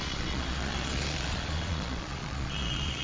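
Street traffic heard from an open cycle rickshaw: a steady low rumble of passing vehicles and road noise. A brief high steady tone sounds near the end, lasting under a second.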